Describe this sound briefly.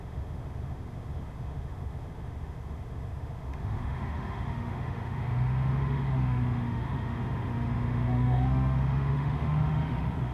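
Scania K124 bus's straight-six diesel heard from inside the cabin: idling at a stop.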